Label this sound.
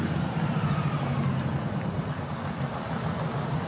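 car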